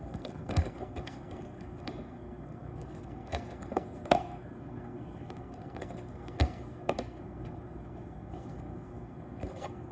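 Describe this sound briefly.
Small cardboard model box handled and turned over in the hands: scattered light clicks and taps of fingers and box edges on the card.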